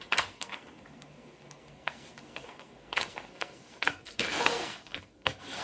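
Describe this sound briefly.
Rustling and rubbing of fabric during sofa cleaning: several long swishing strokes of a sticky lint roller over the woven upholstery.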